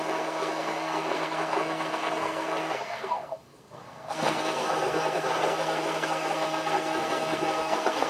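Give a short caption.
Small electric motor spinning a three-blade model-boat propeller under water, with a steady whine.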